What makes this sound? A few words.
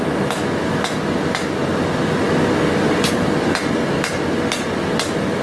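forging hammer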